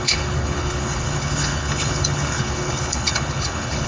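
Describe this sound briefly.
Small metal clicks and ticks of a bolt being fitted by hand into a starter mounting hole.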